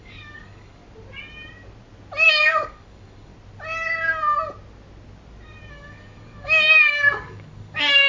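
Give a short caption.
Siamese kitten meowing over and over.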